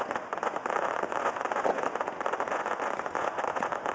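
Aerial fireworks crackling: a dense, continuous run of rapid small pops, with a few louder cracks among them.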